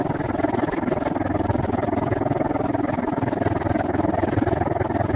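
Steady rush of wind on the microphone and rolling rumble of a bicycle moving along a paved trail, with faint light clicks and rattles.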